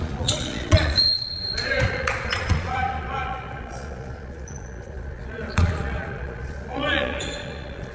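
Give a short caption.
A basketball bouncing on a hardwood gym floor in a series of dribbles and knocks, with players' voices echoing in the large hall.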